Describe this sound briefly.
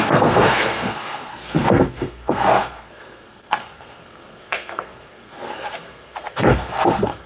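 Rough-sawn wooden boards being handled and laid onto a stack.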